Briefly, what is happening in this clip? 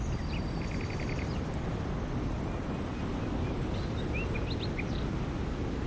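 Birds chirping and trilling in short, repeated phrases over a steady low rumble.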